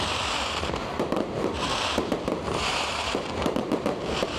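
Aerial fireworks display: a rapid, irregular series of sharp bangs and pops from bursting shells. Short bursts of hiss come roughly every second.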